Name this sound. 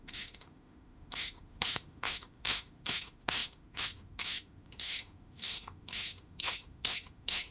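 scraping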